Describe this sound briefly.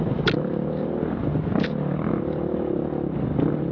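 Enduro motorcycle engines running on a muddy trail, the revs rising and falling with the throttle.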